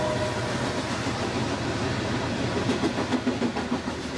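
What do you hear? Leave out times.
Diesel freight locomotive's air horn sounding several long blasts for a grade crossing over its rising engine rumble.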